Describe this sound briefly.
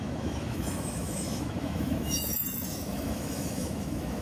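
Intermodal freight train's double-stack well cars rolling past: a steady rumble of wheels on rail.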